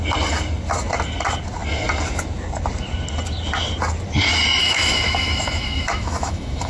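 Light, irregular clicks and taps of a plastic welding-wire spool being handled and fitted onto a welder's spool holder. A chicken clucks faintly in the background about halfway through.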